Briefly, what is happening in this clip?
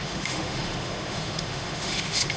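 Occasional faint clicks and taps of hand tools at work over a steady low hum.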